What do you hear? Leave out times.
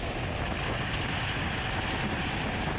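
A Sodi kart's engine running hard at racing speed, heard onboard, its pitch shifting a little through the laps, over steady wind noise on the camera microphone.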